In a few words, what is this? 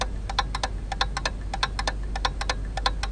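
ticking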